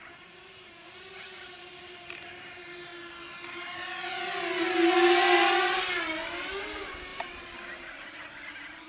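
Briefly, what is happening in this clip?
Walkera F210 racing quadcopter's brushless motors and propellers buzzing in flight, the pitch wavering up and down with the throttle.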